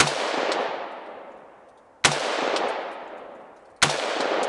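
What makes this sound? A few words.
rifle gunshot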